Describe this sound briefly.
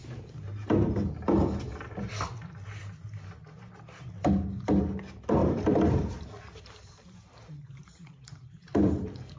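Saarloos wolfdog puppies playing on a wooden bridge hung on chains: a series of separate thunks and knocks, about eight, spaced irregularly, as paws land and the board swings and bumps.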